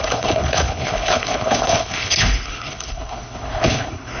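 Plastic wrapping on a trading-card box or pack crinkling and tearing as it is pulled open by hand. There is a run of sharp crackles over the first two seconds, the loudest just before the middle, then quieter rustling.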